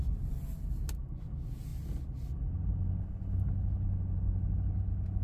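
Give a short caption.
4x4 pickup truck driving over a snow-covered road, heard inside the cab: a steady low engine and tyre rumble that swells and eases, with scattered brief clicks and short swishes.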